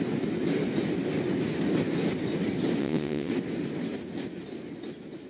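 Elevated train passing on its track: a steady rail noise that fades away near the end.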